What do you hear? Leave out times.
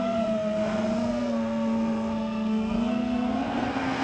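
Electric motors and propellers of a small camera drone whining in flight, the pitch mostly steady.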